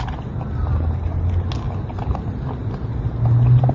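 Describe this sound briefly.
Small dog eating food pieces from a plastic bowl.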